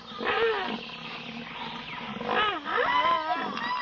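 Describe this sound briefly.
Loud animal calls.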